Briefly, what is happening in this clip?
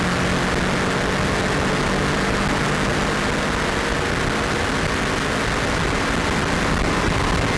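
Subaru Impreza WRX RA's turbocharged flat-four engine running at speed on a race track through a stainless exhaust, under a steady rush of wind and road noise.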